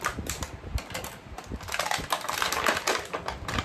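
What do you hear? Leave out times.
Clear plastic blister packaging crackling and crinkling as it is handled and squeezed to free the figure's parts.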